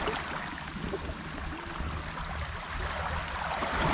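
Small waves washing over a pebble shoreline: a soft, steady wash that swells louder near the end.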